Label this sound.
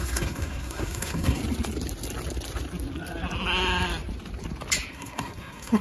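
sheep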